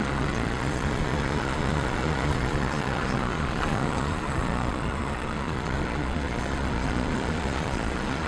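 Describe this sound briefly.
A car's engine running and its tyres rolling on a narrow tarmac lane, heard from inside the cabin.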